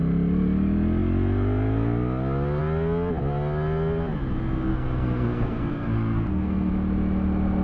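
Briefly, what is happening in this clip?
Motorcycle engine pulling away from a stop and accelerating hard.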